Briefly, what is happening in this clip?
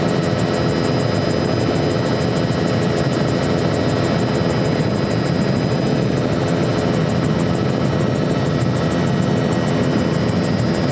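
Helicopter engine and rotor noise heard from inside the cabin in flight: a constant loud drone with steady whining tones over it, unchanging throughout.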